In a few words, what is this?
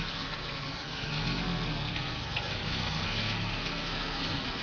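motor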